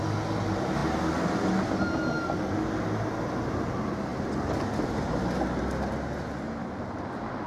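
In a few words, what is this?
level crossing barrier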